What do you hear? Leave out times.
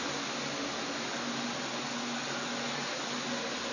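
Hydropower turbine and generator set running: a steady rushing whir with a constant low hum underneath, loud and unchanging.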